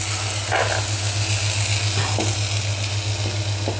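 A metal spoon gives a few short scrapes and taps as cooked taro-leaf curry is served from a stone pot onto a banana leaf, about three strokes in all. Under them runs a steady hiss and a low electrical hum.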